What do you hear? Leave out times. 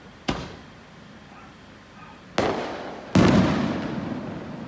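Aerial firework shells bursting.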